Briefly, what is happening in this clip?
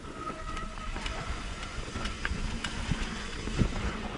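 Mountain bike riding fast down a rocky dirt trail: tyres rumbling over dirt and stones while the bike's chain and parts rattle and clatter, with a couple of brief brake squeals.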